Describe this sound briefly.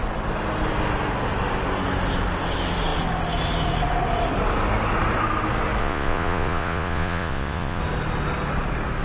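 Mondial Wing 50cc scooter engine running while riding in city traffic.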